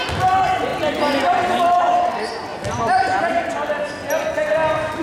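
A basketball bouncing on a hardwood gym floor, with players, coaches and spectators calling out in the echoing gymnasium.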